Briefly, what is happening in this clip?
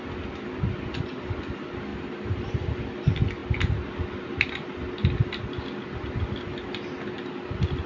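Scattered small clicks and knocks of hands handling a metal Wingun 708 CO2 airsoft revolver as a CO2 cartridge is fitted into its grip, over a steady fan hum.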